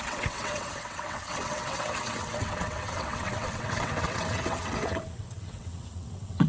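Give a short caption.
Liquid rust remover pouring from a plastic jug into a plastic pump sprayer bottle: a steady splashing fill with a faint tone that rises slightly as the bottle fills.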